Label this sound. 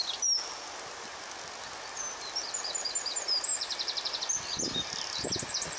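bird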